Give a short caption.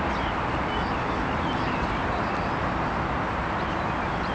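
Steady outdoor background noise with a low rumble and scattered faint chirps.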